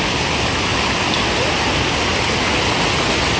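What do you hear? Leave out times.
Steady rushing of a waterfall's falling water, a continuous even roar.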